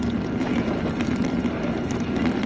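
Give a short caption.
GE dishwasher running mid-cycle: a steady hum from its pump with water spraying and sloshing inside the tub.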